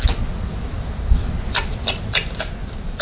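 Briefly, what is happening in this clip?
Small dogs yipping as they play: about a dozen short, high yips at irregular times, faint and distant.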